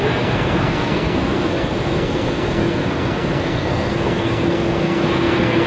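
Airbus A380 jet engines running at taxi power, a steady rush of noise with a constant hum.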